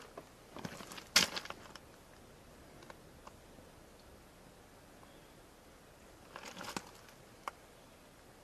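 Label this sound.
footsteps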